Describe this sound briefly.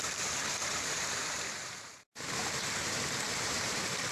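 Steady rush of running water, with no distinct splashes.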